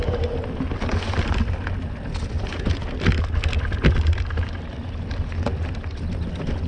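Mountain bike tyres rolling over dry leaves and twigs on a forest trail, with a dense, irregular crackling and clatter over a steady low rumble.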